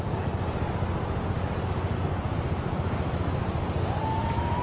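50cc youth dirt bike engine running under throttle, a rapid steady buzz of firing pulses, heard from the rider's helmet. A brief thin high tone sounds near the end.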